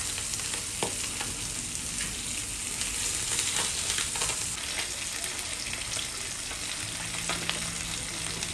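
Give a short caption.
Sea bream fillet and lemon slices frying in olive oil in a stainless steel pan: a steady sizzle with fine crackling.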